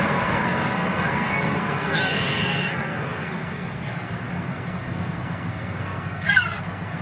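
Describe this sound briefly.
Heavy diesel equipment running at the re-railing.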